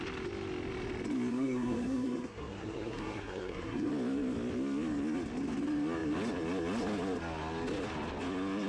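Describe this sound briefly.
2016 Yamaha YZ250X two-stroke single-cylinder dirt bike engine being ridden hard off-road, its revs rising and falling constantly with throttle and gear changes.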